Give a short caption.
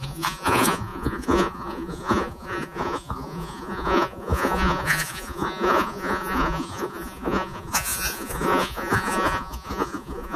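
Chunks of crockpot-baked Argo laundry starch being bitten and chewed close up, crunchy, with many short sharp crunches one after another.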